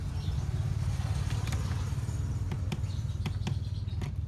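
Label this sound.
laptop case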